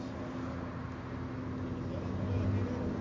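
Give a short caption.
A motor vehicle's engine running, a steady hum with road-like noise that grows gradually louder.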